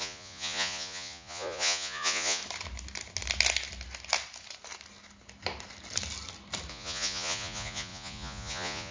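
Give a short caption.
Crinkling and rustling of a small packet being handled and torn open over a stainless steel grinder jar, with a few sharp knocks.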